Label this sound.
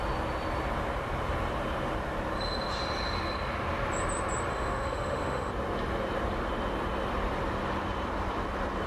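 diesel locomotive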